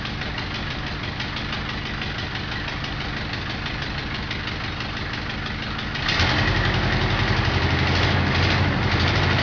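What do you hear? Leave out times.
V8 engine of a 1934 Ford hot rod starting and running with a rapid, even beat.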